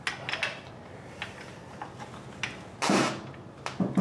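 A steel pry bar through the Honda CX500 frame being levered to shift the engine into line with its mount bolt holes: a few sharp metal clicks and taps, then two longer noisy bursts about three and four seconds in that sound like straining grunts of effort.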